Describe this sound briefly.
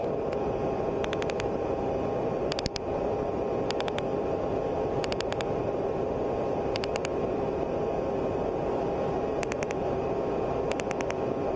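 Multirotor drone's motors and propellers whirring steadily on its own onboard microphone, a loud hum with several held pitches.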